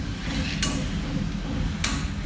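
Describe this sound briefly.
A retractable steel tape measure being pulled out and handled against a machete blade.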